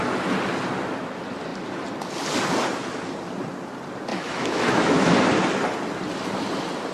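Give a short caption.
Waves washing onto a reef-fringed beach.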